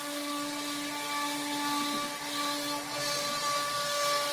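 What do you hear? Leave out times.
Spindle of an fbots fcarve gantry CNC router running at a steady whine.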